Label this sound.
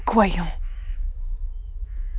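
crow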